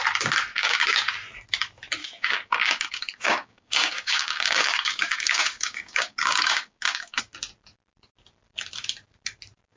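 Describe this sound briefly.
Parchment paper crinkling and tearing as it is peeled away from the sides of a baked cheesecake. It comes in three long stretches.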